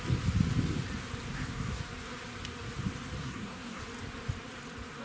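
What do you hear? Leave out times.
Steady insect buzzing.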